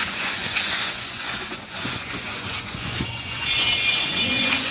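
Plastic wheels of a child's ride-on toy bike and a child's footsteps rustling and crunching through a carpet of dry fallen leaves, with wind on the microphone.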